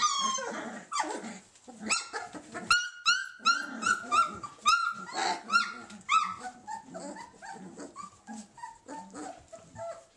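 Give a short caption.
A litter of standard poodle puppies yipping and whining as they play and jostle.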